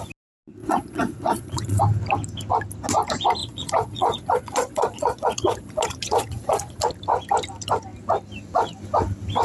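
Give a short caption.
Fish heads being rinsed by hand, with water splashing and dripping in many short splashes.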